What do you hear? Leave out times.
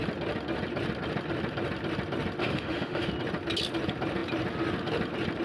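Engine-driven sugarcane juice crusher running steadily, its engine and geared rollers making a constant mechanical hum.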